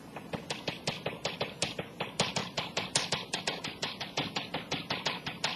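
Chalk tapping on a blackboard in quick, short hatching strokes, about five a second, as a piston is shaded in with slanted lines.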